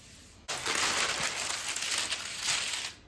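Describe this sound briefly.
Rubbing on the back of printing paper laid on an inked zinc litho plate, to print it by hand.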